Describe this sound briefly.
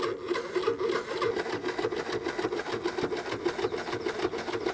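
Mini 12-volt air compressor running with a steady, rapid buzzing rattle as it pumps air into the water jar.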